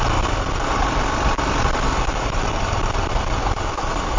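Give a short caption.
Royal Enfield Himalayan's single-cylinder engine running steadily while the motorcycle is ridden, heard from the rider's position.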